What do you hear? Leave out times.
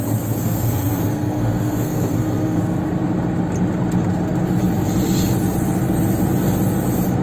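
Engine of a Zyryanin all-terrain vehicle running steadily under way, heard from on board.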